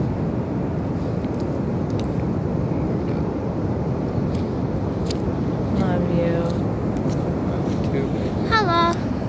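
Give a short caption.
Pacific Ocean surf breaking, a steady even roar.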